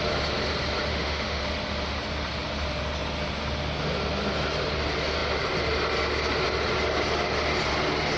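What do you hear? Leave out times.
Diesel engines of an asphalt paver and the tipper truck feeding it, running steadily at the paving site.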